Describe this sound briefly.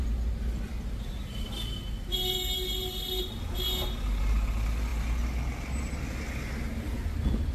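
City road traffic rumbling steadily.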